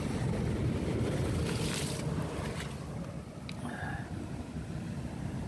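Wind buffeting the phone microphone over a steady wash of ocean surf on a rocky shore, with a brief sharp noise about two seconds in.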